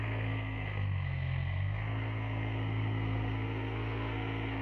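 Case backhoe loader's diesel engine running steadily under load as the rear arm pushes at the building, its pitch dipping and recovering briefly about a second in.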